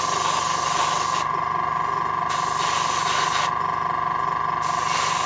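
Small AS186 airbrush compressor kicking in and running with a steady, rhythmic pulsing hum, which sounds like a Model T Ford. Over it the airbrush hisses as paint is sprayed, stopping twice as the trigger is let off.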